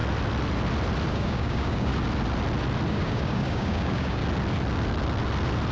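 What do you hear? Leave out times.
Beechcraft Bonanza B35's air-cooled flat-six engine and propeller running steadily in flight, heard from outside on the airframe with heavy wind rush over the microphone.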